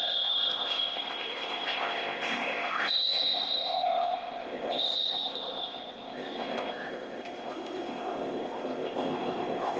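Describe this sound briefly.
A basketball game in a large gym: a ball dribbled and bouncing on the court amid shouting voices of players and spectators, with the echo of the hall.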